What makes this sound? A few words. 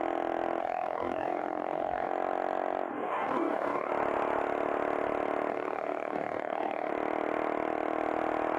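motorcycle engine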